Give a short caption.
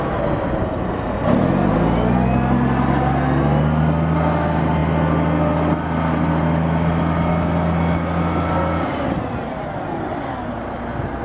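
Mack 12-litre inline-six turbo diesel running.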